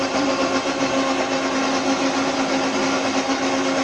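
Electric mixer grinder running steadily, grinding a wet masala paste in its jar: a constant motor hum under an even whirring noise.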